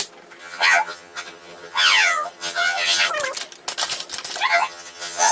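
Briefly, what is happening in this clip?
A little girl's high-pitched squeals and whiny cries without words, several sliding down in pitch.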